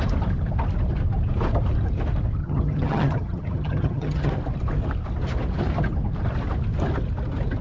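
Wind buffeting the microphone aboard a small fishing boat, a steady low rumble, with irregular short slaps of water against the hull.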